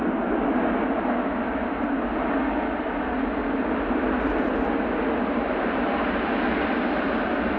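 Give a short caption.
The four turbofan engines of an AirBridgeCargo Boeing 747-8F running at high power on the runway, a loud steady jet roar.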